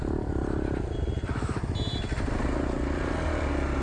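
Motorcycle engine heard from the rider's seat as the bike pulls away from a stop, revving and then running steadily as it gets under way.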